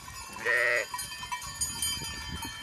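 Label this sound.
sheep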